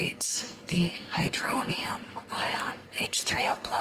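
A woman whispering; the words are indistinct.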